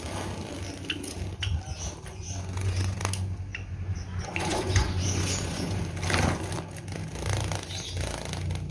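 Java sparrows bathing in a small plastic water bowl: irregular splashing and wing-fluttering in the water with scattered sharp clicks, over a steady low hum.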